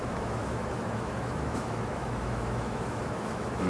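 Steady low rumble and hiss of room background noise, with a faint hum, and no distinct events.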